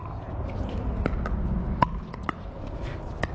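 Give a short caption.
Pickleball paddles hitting a plastic pickleball back and forth in a rally: a string of sharp pops at uneven intervals, about seven of them.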